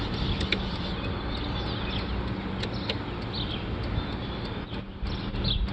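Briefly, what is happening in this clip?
Outdoor background of a steady low hum with small birds chirping briefly now and then, and a few light clicks.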